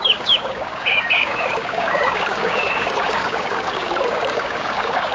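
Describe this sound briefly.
Steady rush of flowing creek water.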